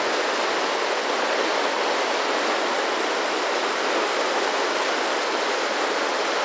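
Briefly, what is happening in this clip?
Fast mountain river rushing and tumbling over boulders in pocket-water rapids, a steady, loud rushing hiss.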